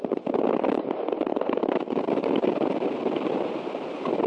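Dense crackling and tapping of rain on the osprey nest camera's microphone, mixed with rustling as a young osprey flaps its wings on the stick nest. Louder in the first second and again near the end.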